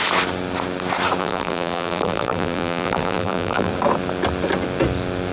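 Irregular clicks, knocks and rubbing from a hand-held phone camera being moved about inside a car cabin, over a faint steady hum.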